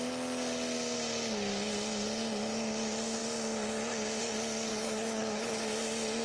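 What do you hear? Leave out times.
Diesel pickup truck's engine held at high revs under heavy load while pulling a weight-transfer sled.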